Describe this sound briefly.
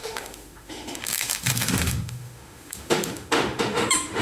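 A dog mouthing and squeezing a plush flamingo squeaky toy.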